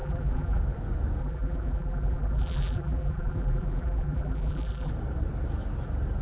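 Steady low rumble of a car driving along a road, with two brief hisses about two and a half and four and a half seconds in.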